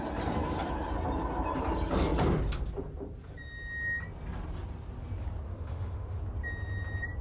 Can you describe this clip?
Sound effects > Other mechanisms, engines, machines
Price Tower Elevator 1
Elevator doors closing and opening after ride up a few floors. Mechanical beep with each floor. General ambiance of people can be heard outside the elevator upon arrival. Recorded at Price Tower in Bartlesville, OK, architect Frank Lloyd Wright's only skyscraper ever constructed.
elevator, open